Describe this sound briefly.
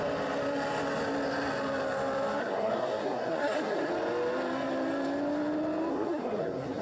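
A field of dwarf race cars running at racing speed on a dirt oval. Several small motorcycle-derived engines overlap, their pitches rising and falling as they accelerate and lift.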